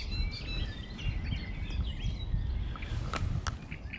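Several songbirds chirping and singing over a low rumbling noise, with two short sharp clicks near the end, a fraction of a second apart.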